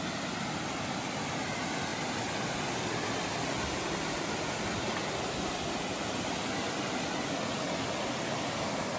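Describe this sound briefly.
Creek water pouring over low rock ledges in small cascades.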